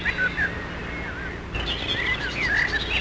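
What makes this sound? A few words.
bird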